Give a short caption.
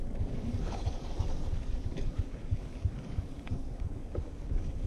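Mountain bike riding fast down a dirt singletrack: a steady low rumble of tyres on dirt.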